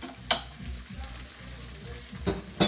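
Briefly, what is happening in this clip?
Shrimp and vegetables frying in oil in a pan, a steady sizzle broken by several sharp taps and scrapes of a spatula stirring them.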